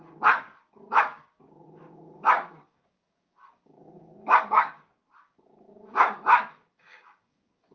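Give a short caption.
A poodle barking at a dog on the television.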